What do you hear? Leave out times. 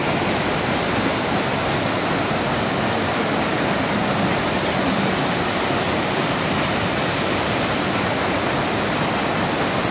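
Waterfall cascading in several streams down rock faces, a steady rushing of water.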